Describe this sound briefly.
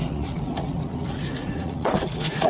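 Snap-ring pliers and a small steel retaining ring clicking as the ring is worked onto a planer's feed-roller sprocket shaft.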